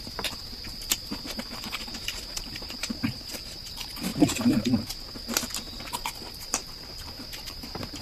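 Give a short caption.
Eating sounds from a mukbang: scattered small clicks of chewing, lip smacks and bites into spicy chicken feet.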